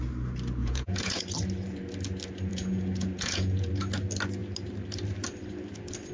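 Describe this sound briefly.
Irregular light clicks of metal knitting-machine needles and a single-prong transfer tool as stitches are lifted off and crossed by hand on the needle bed to work a cable, over a faint steady hum.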